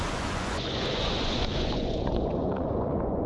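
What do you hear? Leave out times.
Whitewater rapid rushing loudly and steadily.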